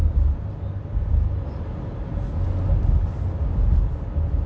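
Road noise inside a car cruising on a highway: a steady low rumble of tyres and engine, rising and falling a little in strength.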